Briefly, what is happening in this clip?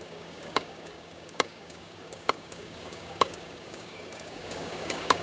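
A heavy knife chopping a skinned katla fillet into slices on a wooden chopping block, each stroke a sharp knock.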